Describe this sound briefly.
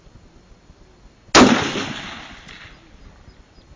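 Four big-bore rifle shots on an open range, each a sharp crack that trails off in a rolling echo.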